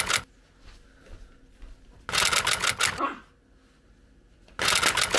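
Three short bursts of rapid, sharp clicking, about five clicks in each burst, with quiet between them.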